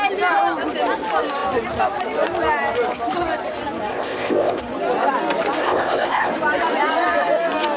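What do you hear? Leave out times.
Several people talking over one another.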